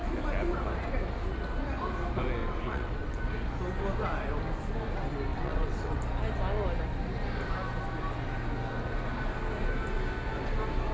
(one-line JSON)
{"title": "Taipei EXPO Park, Taiwan - Soundwalk", "date": "2014-02-10 16:48:00", "description": "Follow the footsteps, Walking through the park, Environmental sounds, Traffic Sound, Aircraft flying through, Tourist, Clammy cloudy, Binaural recordings, Zoom H4n+ Soundman OKM II", "latitude": "25.07", "longitude": "121.52", "timezone": "Asia/Taipei"}